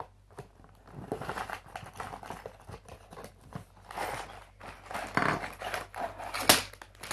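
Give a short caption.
A cardboard toy box being torn open by hand: a few light clicks.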